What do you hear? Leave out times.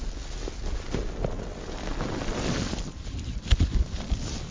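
A lathered, foamy sponge squeezed and rubbed directly against a microphone, making close wet squishing and crackling with dense little pops.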